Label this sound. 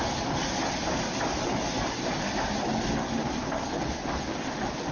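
steam locomotive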